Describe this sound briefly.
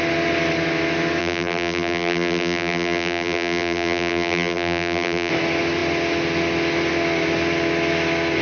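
Motorboat engine running steadily at a constant speed, its pitch unchanging, over a rushing noise as the boat travels.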